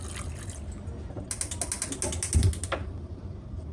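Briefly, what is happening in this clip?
Metal clinking and scraping in an aluminium Prestige pressure cooker as a spoon adds spices to raw mutton and the meat is mixed.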